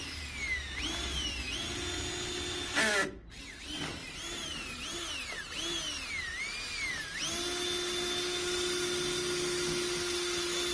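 Cordless drill boring out a vending machine's lock cylinder. Its motor whine keeps dipping in pitch and recovering as the bit bites into the lock, stopping briefly twice. From about seven seconds in it runs at a steady pitch.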